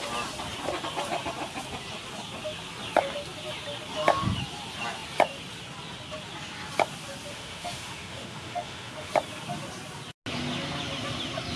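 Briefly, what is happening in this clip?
Cleaver chopping peeled green papaya on a thick wooden chopping block.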